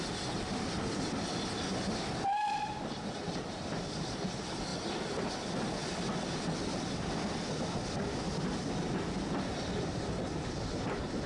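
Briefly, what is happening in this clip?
A steam-hauled heritage passenger train running along the line, heard from a carriage window: a steady rumble and rattle of carriage wheels on the track.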